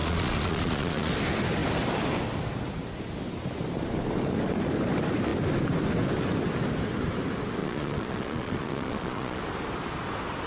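Ocean surf washing up a sandy beach, a steady rush of waves with one swell growing louder about five seconds in and then easing off.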